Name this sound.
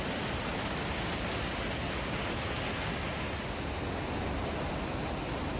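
river rapids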